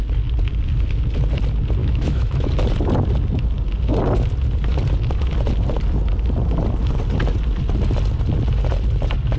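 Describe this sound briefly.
Mountain bike descending a rough trail: wind buffeting the microphone makes a constant low rumble, and rapid clicks and knocks come from the bike rattling over stones.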